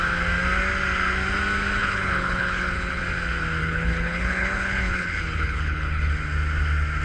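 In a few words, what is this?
snowmobile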